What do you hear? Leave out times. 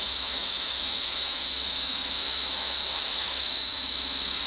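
Skyartec Wasp X3V flybarless RC helicopter hovering, its small brushless electric motor and rotors giving a steady high-pitched whine.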